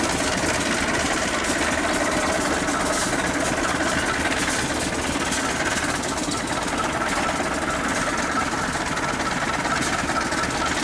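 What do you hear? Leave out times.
CC 201 diesel-electric locomotive engine running steadily under load as it shunts a rake of coal hoppers.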